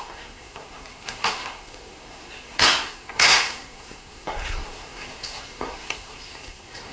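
A RAMBUS memory module being pressed into its motherboard slot: a few light clicks, then two sharper plastic snaps about half a second apart around two and a half seconds in, as the slot's end latches lock the module in.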